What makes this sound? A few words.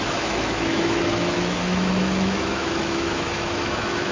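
jet airliner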